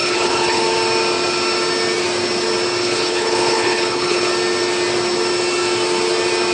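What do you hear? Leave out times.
CNC router spindle running steadily while milling a carbon fibre sheet: a constant high whine over a steady rushing noise.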